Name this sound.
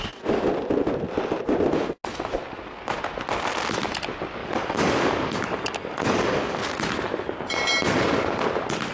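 firework battery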